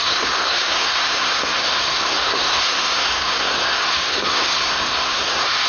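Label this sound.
frying food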